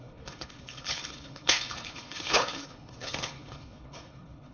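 Hockey trading cards being handled: a few short papery rustles and crinkles as cards are slid off the stack and set down.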